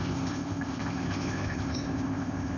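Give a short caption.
Bus engine heard on board, pulling hard through its automatic gears.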